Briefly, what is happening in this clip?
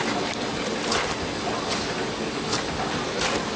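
Steady mechanical hum over a hiss.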